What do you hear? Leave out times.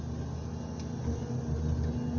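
Komatsu 901XC forest harvester running steadily, heard from inside its cab: a continuous engine hum with a few sharp knocks and cracks as the harvester head grips and works a birch trunk.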